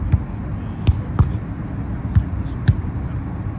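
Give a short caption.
A volleyball being struck by players' hands and forearms during a rally: a string of sharp slaps, about seven in all.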